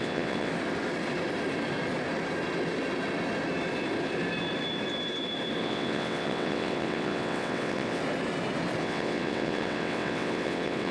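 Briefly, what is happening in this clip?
A string of empty CSX coal cars rolling past at steady speed: a continuous loud rumble and rattle of wheels on the rails.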